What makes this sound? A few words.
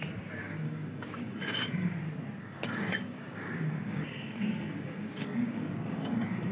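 steel plate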